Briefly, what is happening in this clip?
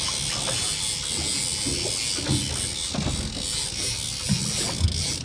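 Steady rush of wind and sea water on a moving sport-fishing boat, over a low rumble from the boat's engine, with a few soft thumps.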